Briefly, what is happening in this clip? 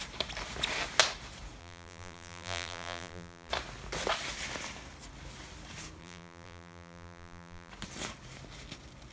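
Intermittent rustling of a Paul & Shark bomber jacket's shell and lining as it is handled, with the zip of its inner pocket worked.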